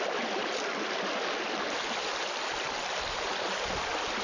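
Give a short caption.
Shallow stream running fast over stones: the steady rush and gurgle of a riffle close to the microphone.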